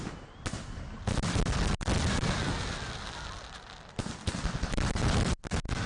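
Aerial firework shells bursting overhead in quick succession. Several sharp bangs, at the start, about half a second in and again about three and a half seconds in, with crackling and rumbling between.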